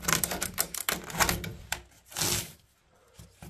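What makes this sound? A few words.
knocking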